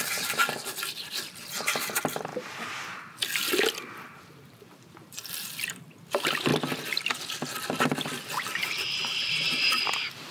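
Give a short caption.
Rice being washed by hand in an aluminium mess tin: water pours in and sloshes as fingers stir the grains. It comes in several splashy bursts with short pauses between them.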